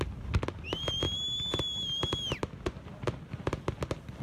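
Aerial fireworks bursting: a rapid, irregular string of bangs and pops over a low rumble. About a second in, a high steady whistle joins them for about a second and a half, then drops off.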